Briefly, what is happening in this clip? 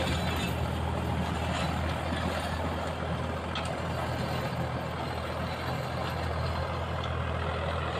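Tractor diesel engine running steadily under load, pulling a rotavator that is tilling dry soil.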